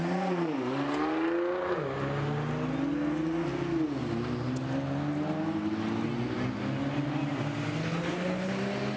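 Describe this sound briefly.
Nissan Skyline GT-R and R35 GT-R engines accelerating hard away one after another, each engine's pitch climbing through a gear and dropping back at the upshift, with several cars heard at once.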